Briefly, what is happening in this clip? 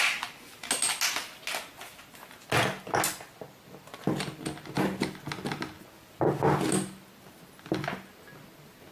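Scattered knocks and clatter as a power drill and a steel threaded rod are handled and the rod is fitted into the drill's chuck.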